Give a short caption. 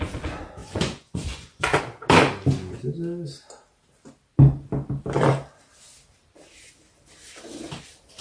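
Handling noise on a wooden table.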